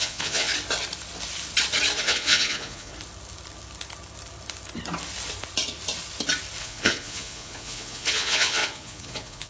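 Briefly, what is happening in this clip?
Shredded cabbage and scrambled egg sizzling in a hot oiled wok while a metal perforated ladle scrapes and stirs them in repeated strokes against the pan.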